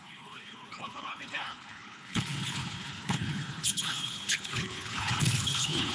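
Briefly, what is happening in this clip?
Indoor volleyball match: a volleyball being struck and bouncing amid voices and shouts from the crowd and players.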